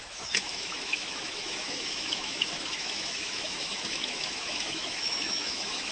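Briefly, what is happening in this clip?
Steady outdoor background hiss like running water, with a couple of faint clicks.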